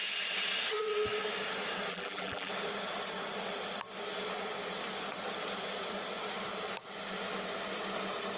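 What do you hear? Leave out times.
Small narrow-gauge steam locomotive standing and hissing steam steadily.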